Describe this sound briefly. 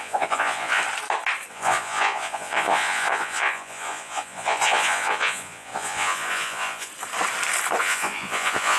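A hand squeezing and kneading a stiff, waterless pakora mixture of chopped spinach, grated radish and flattened rice in a bowl.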